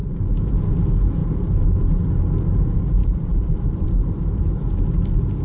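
Car driving on a wet road, heard from inside the cabin: a steady low rumble of engine and tyres that cuts off suddenly near the end.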